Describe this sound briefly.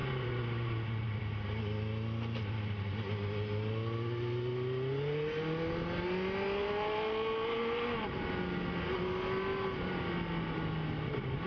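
Motorcycle engine heard from on board the bike. Its pitch climbs as it accelerates, drops back sharply several times, and holds steady in between, under a constant rush of wind noise.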